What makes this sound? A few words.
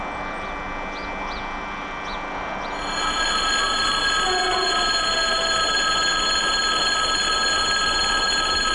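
crossing bell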